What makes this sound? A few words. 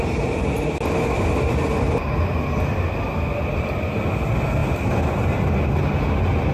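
train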